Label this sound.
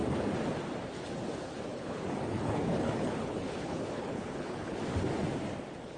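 surf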